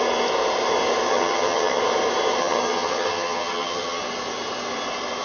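Proctor-Silex hot-air popcorn popper running, its fan blowing hot air with a steady whir, easing slightly toward the end. The kernels are heating but not yet popping.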